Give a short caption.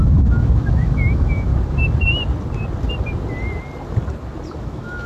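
A person whistling a wandering tune of short notes.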